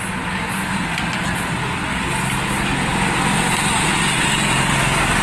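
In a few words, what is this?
vehicle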